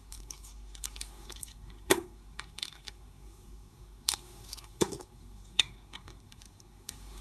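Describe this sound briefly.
Thin metal blade cutting into a hard bar of soap.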